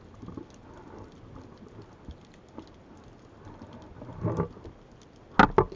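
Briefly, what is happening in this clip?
Underwater sound picked up by a spearfisher's camera.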